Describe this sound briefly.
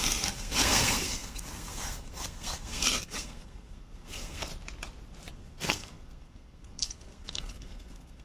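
Dry leaf litter and twigs rustling and crunching.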